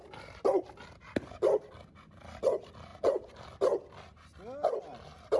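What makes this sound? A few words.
dog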